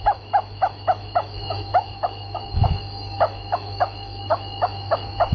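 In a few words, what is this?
rat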